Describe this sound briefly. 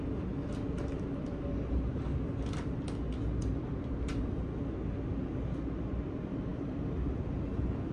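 New York City Subway L train heard from inside the car, running at speed through the tunnel and through a station without stopping: a steady rumble with sharp clicks of the wheels over the rails.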